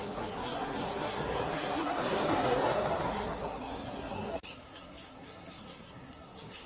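Road traffic on a seafront avenue: the noise of a passing car swells and fades over a few seconds. After a sudden drop it gives way to quieter open-air ambience with faint bird chirps.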